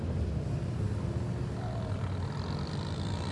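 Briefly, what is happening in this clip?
Cars crawling past in slow traffic, their engines and exhausts making a steady low drone.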